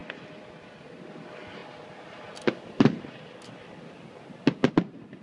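Aerial firework shells bursting: a bang at the start, two about three seconds in, then a quick run of three about five seconds in.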